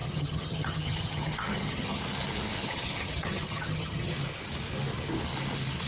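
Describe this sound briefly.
Wind-up capsule Plarail toy trains running on plastic track: a steady, quiet whirring rattle of the small geared motors and wheels, with a few light clicks along the way.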